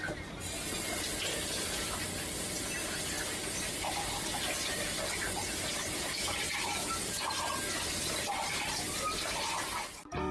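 Kitchen tap running steadily into a sink during washing up, with scattered light clinks and knocks of dishes, and a sharp knock right at the start. The running water cuts off suddenly near the end.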